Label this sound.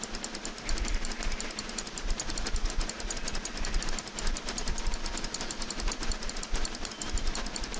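computer mouse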